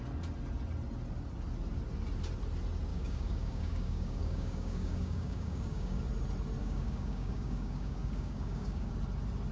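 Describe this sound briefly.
Scania N230UB OmniCity single-deck bus's diesel engine running with a steady low drone, heard from on board, with a few short rattles or clicks over it.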